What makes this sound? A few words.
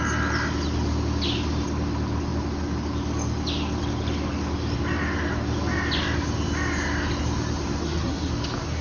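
boat engine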